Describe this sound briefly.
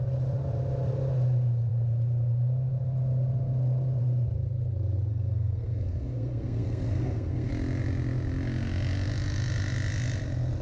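Side-by-side UTV engine running steadily under way on a dirt trail, a loud low drone.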